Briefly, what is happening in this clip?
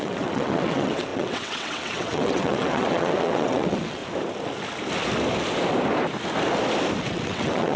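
Wind noise on the microphone over waves washing and splashing along the hull of a boat at sea, coming in surges.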